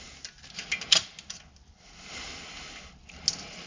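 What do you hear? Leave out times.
Old plastic wiring loom, brittle and deteriorating, being pulled off a Porsche Cayenne's engine wiring harness by hand: irregular sharp clicks and crackles.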